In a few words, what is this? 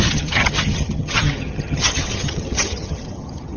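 footsteps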